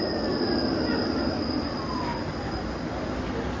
Sound effects > Vehicles
Tram sound
Tram arrival and departure sequences including door chimes and wheel squeal. Wet city acoustics with light rain and passing cars. Recorded at Sammonaukio (17:00-18:00) using iPhone 15 Pro onboard mics. No post-processing applied.
15, city, iPhone, light, mics, Pro, rain, Tram